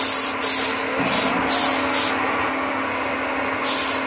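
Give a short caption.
Aerosol spray paint can hissing in short bursts.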